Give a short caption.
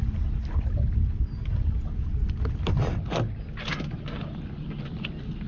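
Fishing boat on the water: a steady low rumble with several sharp knocks and clatters.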